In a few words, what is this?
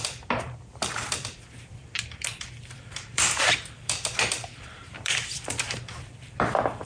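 hand tools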